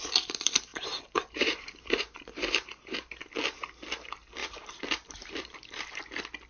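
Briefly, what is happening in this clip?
A person chewing and crunching food.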